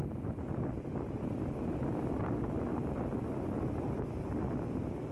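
Wind buffeting the microphone over the steady rush of ocean surf breaking on a sandy beach.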